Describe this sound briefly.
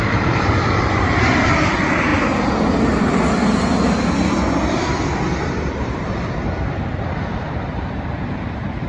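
Jet airliner on low final approach passing overhead, its engine noise swelling and sweeping in pitch as it goes over. Road traffic runs underneath.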